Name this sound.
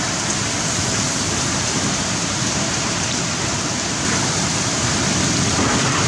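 storm wind and rain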